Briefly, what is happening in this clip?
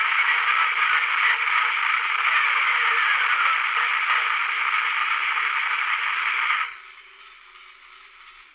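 Edison cylinder phonograph playing a cylinder record through its reproducer: a thin, tinny, narrow-band sound under heavy surface hiss and crackle.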